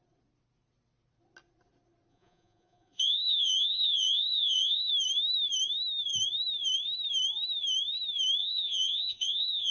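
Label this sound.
leak alarm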